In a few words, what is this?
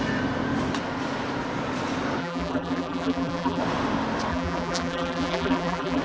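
traffic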